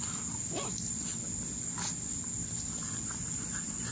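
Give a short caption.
Steady, high-pitched trilling chorus of insects, such as crickets, over a low rumble.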